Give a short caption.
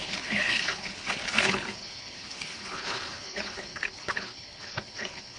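A woven polypropylene sack crinkling and rustling as it is handled, with scattered light clicks and taps. A steady high drone of night insects runs underneath.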